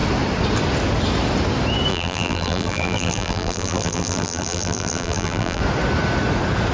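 Steady low rumble of city traffic, with a few short bird chirps a little over one and a half seconds in and a fast run of high chirps just after.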